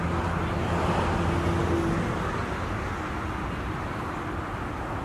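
Road traffic: a motor vehicle's engine hum that fades out about one and a half seconds in, over a steady wash of traffic noise.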